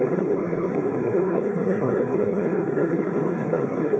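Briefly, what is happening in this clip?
Steady cabin roar of a Boeing 777-200's GE90 turbofan engines and rushing air during the climb after takeoff, heard inside the cabin beside the wing, with a few faint steady whining tones above the roar.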